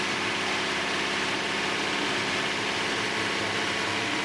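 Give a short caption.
Datsun L20B inline-four engine with twin 40mm Mikuni carburettors idling steadily, running for the first time after being swapped into the truck.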